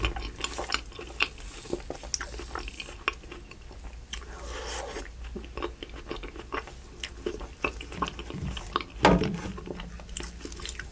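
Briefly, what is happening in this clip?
Close-miked chewing of a mouthful of creme brulee cookie ice cream: wet mouth and lip smacks with scattered sharp clicks and crunches. There are louder bursts of chewing now and then.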